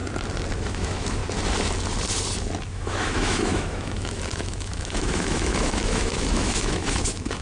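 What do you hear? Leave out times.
Hands squeezing and pushing through crumbled gray gym chalk mixed with charcoal: a crumbly crunch and hiss of grains and powder shifting. It comes in passes.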